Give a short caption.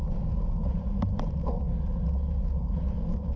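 Wind rushing over the microphone of a camera carried on a bicycle at race pace, with steady rolling noise and scattered clicks and knocks from riding over rough ground.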